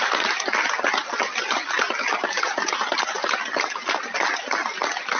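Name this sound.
applause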